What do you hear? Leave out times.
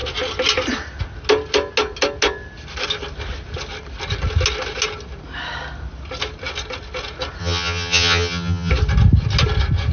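Metal clinks, taps and rattles from a sheet-metal cylinder stove being handled, its lid and handles knocking.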